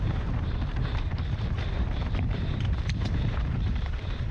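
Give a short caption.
Wind buffeting the mountain bike camera's microphone as a steady, dense rumble during a fast downhill run, with the tyres crunching over dirt and rock and the bike rattling in frequent short clicks and knocks.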